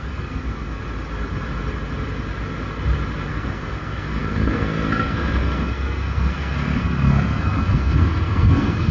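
Low wind and road rumble from riding a motorcycle in traffic, with an engine note coming in about halfway through and growing louder toward the end.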